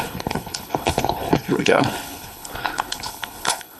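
Handling noise from a camera being picked up and carried: a string of light clicks and knocks, with one sharper click near the end.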